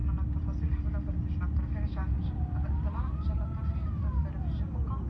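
Steady low cabin rumble of an Airbus A350-941 climbing out after takeoff, from its two Rolls-Royce Trent XWB-84 engines and the airflow, heard from inside the cabin over the wing, with a steady hum underneath. Voices are heard over it, and near the middle a tone rises and then slides down over about two seconds.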